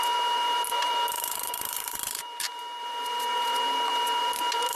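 Hammer tapping glued hardwood plugs into drilled holes in a rapid run of clicks twice, about a second in and again near the end, over a steady high whine.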